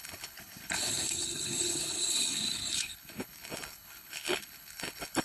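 Small camera zoom motor whirring for about two seconds as the lens zooms out, a steady high whine over a low hum, with a click as it starts and a sharp click as it stops.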